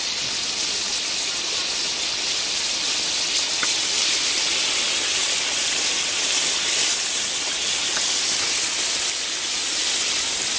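Wok of spicy duck stew sizzling as it cooks, a steady, even hiss.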